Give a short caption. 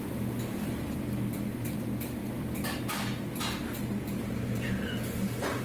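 A steady low mechanical hum, with scattered sharp knocks and clicks on top.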